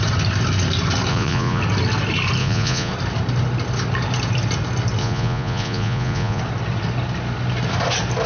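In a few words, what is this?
water tap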